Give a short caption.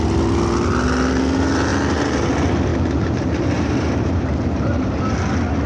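A field of USAC Silver Crown race cars running on the dirt oval, their engines a loud, continuous drone.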